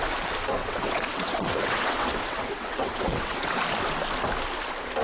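Drift boat being rowed through river riffles: oar strokes splashing and knocking roughly every one and a half to two seconds over a steady rush of moving water.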